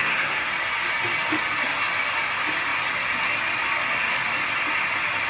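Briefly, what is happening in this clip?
Sink tap running at full flow, water splashing steadily into the basin.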